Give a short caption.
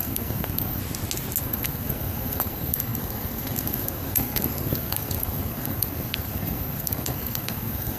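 Wood bonfire burning, a steady low rush of flame under scattered sharp crackles and pops from the burning sticks.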